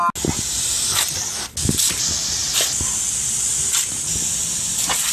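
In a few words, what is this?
garden hose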